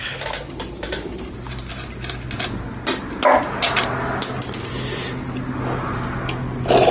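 Socket ratchet clicking in irregular runs while the front axle nut is worked loose, with two sharper metal knocks about three seconds in.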